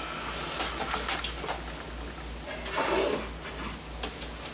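Clicks and light knocks of small metal reloading parts being reached for and handled, with a rustling scrape about three seconds in, over a steady low hum.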